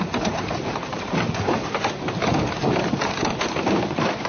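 Fish splashing and leaping at the water's surface beside a small boat: a fast, irregular patter of splashes and knocks.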